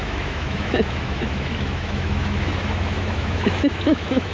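Fast-flowing floodwater rushing steadily. A few brief pitched calls sound near the end.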